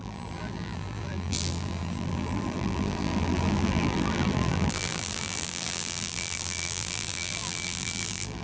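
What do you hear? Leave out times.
Gillig Advantage Low Floor transit bus idling at a stop with a steady low engine hum.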